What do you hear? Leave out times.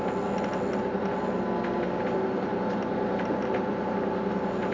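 SNCF B 81500 (AGC) regional train running steadily, heard from inside: an even hum of motors and wheels on rail, with scattered sharp clicks and rattles.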